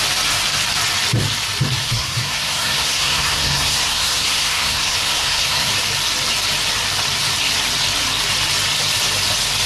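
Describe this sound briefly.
Raw chicken pieces frying in hot oil in a pot, a steady sizzle as they are stirred with a wooden spatula.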